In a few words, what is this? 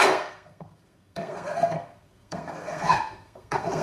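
file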